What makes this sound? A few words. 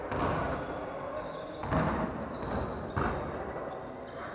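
basketball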